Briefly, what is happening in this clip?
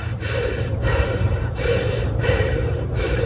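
A man breathing hard in faint, quick, even breaths in and out, winded and recovering from a round of push-ups and dumbbell clean and presses.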